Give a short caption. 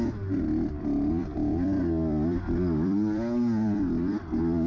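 Dirt bike engine revving up and down over and over.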